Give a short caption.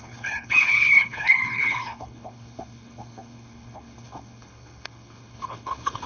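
Backyard chickens.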